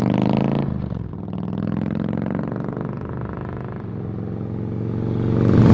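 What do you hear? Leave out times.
Harley-Davidson touring motorcycle's V-twin running through Vance & Hines Twin Slash round slip-on mufflers: it revs up as it pulls away.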